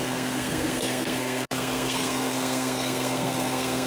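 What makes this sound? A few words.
hum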